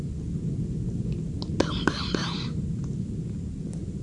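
A brief whisper about two seconds in, lasting under a second, over a steady low rumble.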